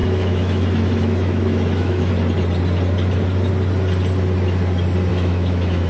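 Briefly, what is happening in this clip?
Heavy diesel engine of earthmoving machinery running steadily, a constant deep drone with no change in revs.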